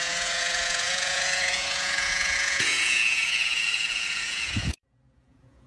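Handheld electric foot file (callus remover) running: a steady high motor whine from its spinning roller. Its tone changes about two and a half seconds in, and it cuts off suddenly near the end.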